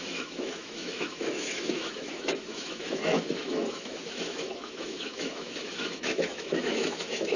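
Week-old cheetah cubs suckling and shifting at their mother's belly: many small wet clicks and rustles, with a few sharper ticks, over a steady low hiss.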